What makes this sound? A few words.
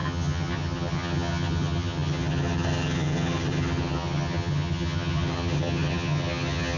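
motorcycle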